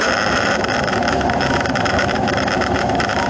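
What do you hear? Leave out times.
Aprilia Pegaso 650 single-cylinder motorcycle engine running as the bike rides a gravel track, with tyre and wind noise.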